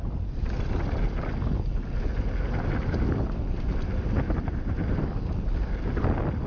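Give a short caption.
Wind rushing over the action-camera microphone as a Scott Voltage mountain bike rolls fast down a dry dirt trail, with tyre noise and the bike rattling over bumps.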